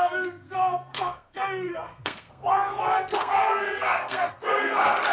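A group of men shouting the chant of a haka-style war dance in unison, with sharp slaps roughly once a second.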